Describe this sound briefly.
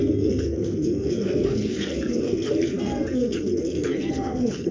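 Many caged racing pigeons cooing at once, a dense, continuous chorus of overlapping coos.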